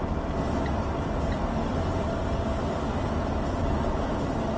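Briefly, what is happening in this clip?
Steady road noise inside a moving car's cabin: tyres on a wet road with the engine's drone underneath.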